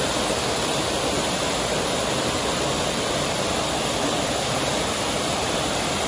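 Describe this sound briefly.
Waterfall and stream rushing over rock ledges: a steady, even roar of water.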